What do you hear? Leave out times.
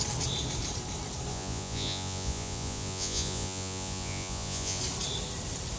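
Outdoor ambience of small animal calls.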